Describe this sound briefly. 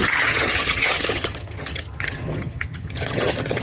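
Small plastic packet crinkling as it is handled and torn open.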